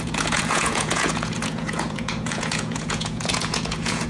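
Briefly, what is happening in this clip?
Silver foil wrapper of a trading-card pack being torn open and peeled off by hand, with irregular crinkling and tearing of the foil.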